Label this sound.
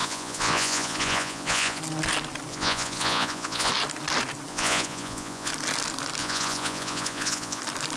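bees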